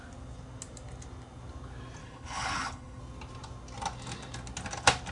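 Light clicks and taps of plastic and metal parts being handled as the front nose cone of a cassette deck is pressed so its side tabs lock into their slots. There is a brief rustle near the middle and a cluster of clicks near the end, with one sharp click about five seconds in.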